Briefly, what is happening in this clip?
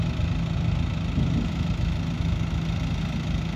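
Diesel engine of a JCB backhoe loader running steadily at an even pitch.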